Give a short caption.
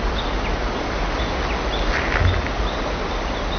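Steady ambient background noise, a low hum under an even hiss.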